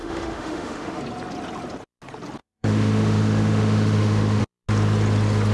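Small outboard motor running steadily at cruising speed, with water rushing past the hull; about halfway through the engine's steady low hum comes out strongly. The sound cuts out to silence for a moment several times.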